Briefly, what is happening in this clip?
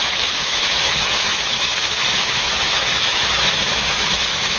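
Mushrooms sizzling steadily in a pan of mushroom cream sauce, stirred now and then with a wooden spatula that adds a few light clicks.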